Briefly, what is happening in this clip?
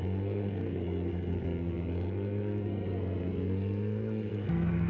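Vehicle engines running.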